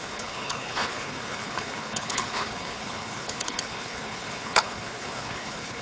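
Computer mouse-button clicks: scattered single clicks and quick pairs like double-clicks, with one sharper click about four and a half seconds in, over a steady faint hiss.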